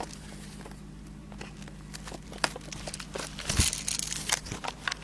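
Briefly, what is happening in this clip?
Hands handling the airsoft gun and its battery packs while swapping batteries: irregular clicks and crinkling noises.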